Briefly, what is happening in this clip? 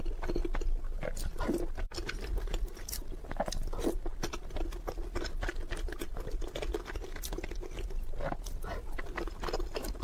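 Close-miked chewing and wet lip smacking as soft, saucy food is eaten, with a constant stream of short smacks and clicks.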